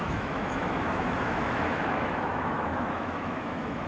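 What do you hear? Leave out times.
Street traffic.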